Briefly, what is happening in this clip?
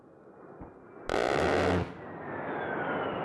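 Two sharp cracks.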